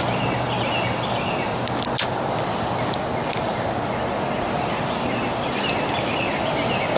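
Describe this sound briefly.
Outdoor ambience with small birds chirping in the background over a steady low hiss. Later come a brief rasp and a few sharp clicks.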